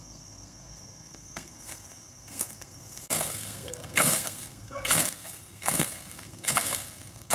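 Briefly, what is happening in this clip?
Repeated chopping strikes.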